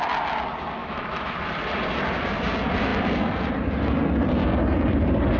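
Saab JAS 39E Gripen fighter jet passing overhead on dry thrust, with no afterburner. The noise of its F414 turbofan shifts from a higher rushing sound to a deeper, louder one toward the end.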